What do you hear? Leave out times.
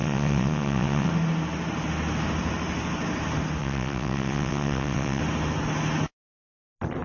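Diesel engine of a harbour tug running steadily.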